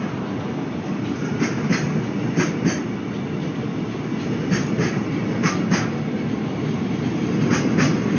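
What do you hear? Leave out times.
Container flatcars of a freight train rolling past at speed, with a steady rumble.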